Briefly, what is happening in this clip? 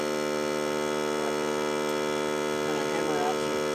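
A steady electrical hum made of many even tones, unchanging throughout.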